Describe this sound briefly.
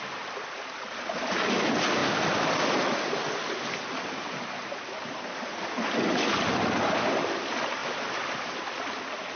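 Sea waves breaking and washing in.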